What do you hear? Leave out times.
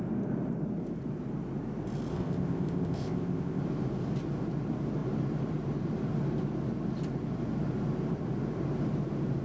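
Steady cabin noise of a jet airliner in cruise: an even, deep rush of engines and airflow heard from inside the cabin.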